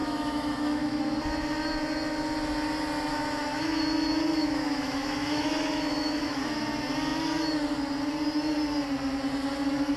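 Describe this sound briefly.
Quadcopter on a QAV400 frame with a 4S battery: its electric motors and propellers hum and whine in flight, the pitch wavering up and down as the throttle changes.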